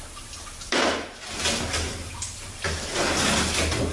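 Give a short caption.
Metal transmission parts and tools being handled during a teardown: a few separate knocks.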